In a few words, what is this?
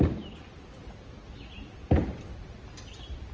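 knocks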